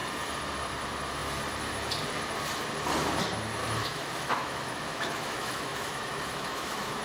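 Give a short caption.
Electric bakery dough-kneading machine running steadily, its motor and hook churning flour and water in the steel bowl during the early kneading stage.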